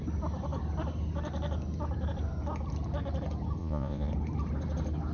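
Baby macaque giving short, repeated cries over a steady low rumble.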